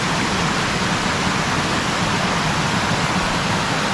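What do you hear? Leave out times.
Water from a small waterfall rushing steadily, a loud, even hiss with no break.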